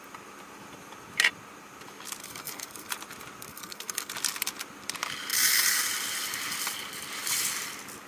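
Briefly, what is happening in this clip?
Handling sounds of rice being prepared: a sharp clack as the rice cooker's lid comes off, the crinkling of a plastic rice pouch.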